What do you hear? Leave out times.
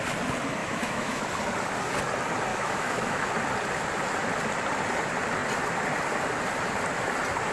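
Small mountain stream running and splashing over rocks in little cascades, a steady rush of water.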